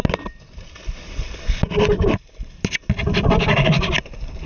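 Hooked bluefin tuna thrashing and splashing at the surface as it is gaffed alongside the boat, with sharp knocks and scraping of the gaff and rod against the boat.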